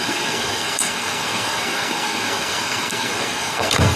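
Craft materials handled on a desk while paper petals are glued on: a single sharp click about a second in and a short cluster of knocks near the end, over a steady low hiss.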